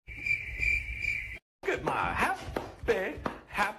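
A steady high-pitched tone lasting just over a second, then a person talking.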